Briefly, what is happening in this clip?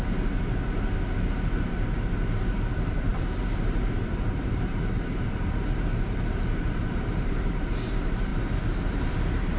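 Double-decker bus running, heard from inside the bus: a steady low rumble of engine and road noise, with a few faint rattles.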